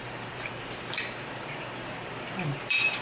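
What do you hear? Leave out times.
Metal spoon and fork scraping and scooping rice across a wooden board.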